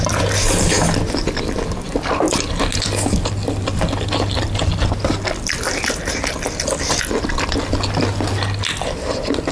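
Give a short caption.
Close-miked eating: people chewing and slurping spicy noodles, with many short wet mouth clicks and smacks throughout.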